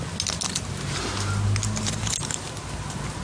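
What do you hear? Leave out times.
Scattered small clicks and taps of a Beyblade's plastic and metal parts being handled and fitted together.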